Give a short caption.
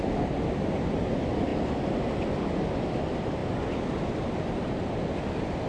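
Steady rushing noise of ocean surf, with wind on the microphone.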